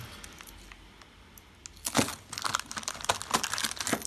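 Metal watches and costume jewellery clinking and rattling against each other as a hand rummages through a box of them. The sound is quieter for the first couple of seconds, then comes as a quick run of clinks in the second half, the loudest about two seconds in.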